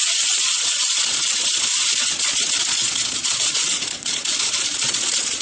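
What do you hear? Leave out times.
Activated carbon granules being filled into a copper pipe around a rod and tamped down, a dense gritty rustle. A few light clicks come first.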